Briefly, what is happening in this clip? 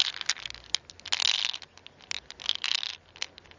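Pearls clicking and clinking against each other and the shell as a hand rolls and stirs them in an opened mussel shell, in irregular clusters of small hard clicks.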